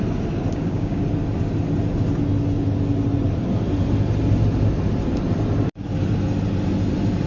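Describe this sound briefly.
Steady rumble of a moving motor vehicle, engine hum and road noise, with no sudden events.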